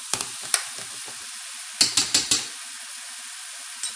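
A sauce of bacon and duck fat with garlic and preserves sizzling steadily in a hot skillet while a spoon stirs it. The spoon clicks against the pan a few times, with a quick run of four sharp knocks about two seconds in.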